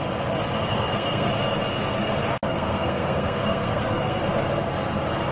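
Steady, loud machine-like roar and low hum with a constant high whine, broken by a momentary dropout about two and a half seconds in.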